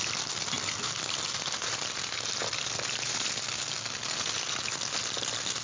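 Food frying in a pan on the stove: a steady sizzle with fine crackling throughout.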